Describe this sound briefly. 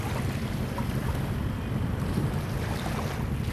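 Wind buffeting the microphone over small sea waves washing in, with a steady low drone underneath throughout.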